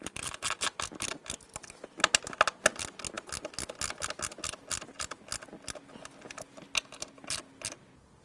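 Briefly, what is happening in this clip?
Hand screwdriver driving two sheet-metal screws to fasten a throttle-linkage swivel mount.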